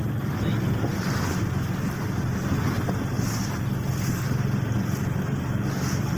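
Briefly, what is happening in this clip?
Motorboat engine running steadily at cruising speed as the boat moves across the lake, with water rushing past the hull, short splashes now and then, and wind buffeting the microphone.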